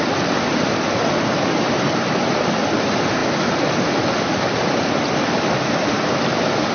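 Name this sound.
river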